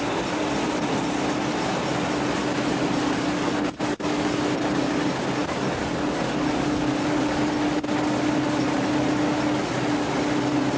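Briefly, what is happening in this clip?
An old belt-driven threshing machine running steadily, powered by a tractor.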